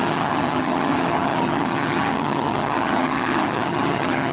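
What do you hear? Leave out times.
A pack of Brisca F1 stock cars' V8 engines racing around a tarmac oval, a loud, unbroken din with engines repeatedly revving up as cars accelerate out of the bends.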